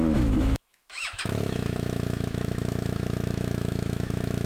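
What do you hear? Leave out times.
BMW R1250GS Adventure's boxer twin through an Akrapovic exhaust, ridden off-road. The revs rise and fall with the throttle.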